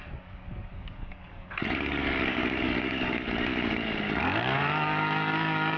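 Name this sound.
brushcutter engine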